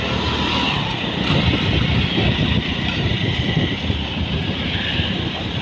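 Motorcycle ridden at about 30 km/h, heard from on the bike: its engine runs steadily under continuous road and wind noise.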